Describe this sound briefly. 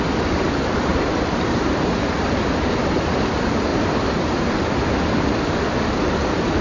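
Mountain stream rushing through boulder rapids close by: a steady, unbroken wash of whitewater.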